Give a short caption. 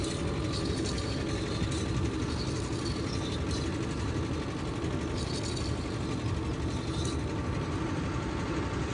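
Steady outdoor background noise with a low rumble and a few faint steady hums, broken by scattered faint light clicks.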